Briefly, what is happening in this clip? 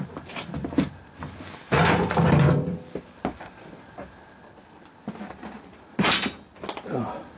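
Footsteps crunching and scuffing over loose rock rubble, with scattered knocks of rock on rock.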